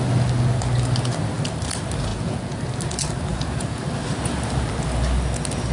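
Charcoal fire crackling under fish on a wire grill, with scattered sharp pops, the two loudest about one and a half and three seconds in. A low steady hum stops about a second in.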